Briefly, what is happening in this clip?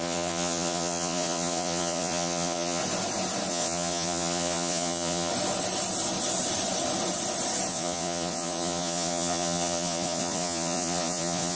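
CO2 laser cutting machine running as it cuts paper: a steady hiss with a low hum, from its air-assist and extraction airflow.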